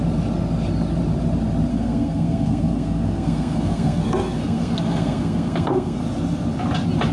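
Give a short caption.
JCB backhoe loader's diesel engine running steadily under load as the backhoe arm works a concrete culvert pipe.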